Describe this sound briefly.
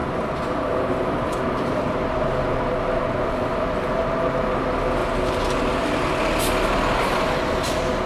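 Close street traffic: the steady hum of idling trucks and vans alongside, with a few faint clicks.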